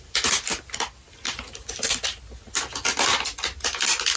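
Plastic blind-bag packaging crinkling and rustling as it is handled and cut open with scissors, in irregular short crackles.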